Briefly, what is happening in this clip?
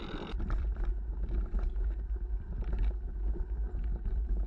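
Mountain bike riding down a rocky singletrack, heard from a camera fixed to the bike: tyres rolling over stones and dirt, with many rattles and knocks from the bike over the bumps.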